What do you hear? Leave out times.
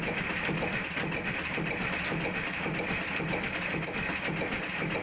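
Old slow-running tugboat diesel engine, rated at 60 horsepower at 250 turns per minute, running steadily at an even rhythmic beat.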